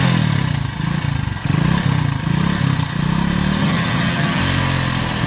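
Motorcycle engine running with its exhaust blowing into a balloon taped over the silencer, the revs rising and falling several times in the first three seconds before settling to a steadier speed.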